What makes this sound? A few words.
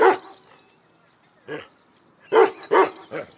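dog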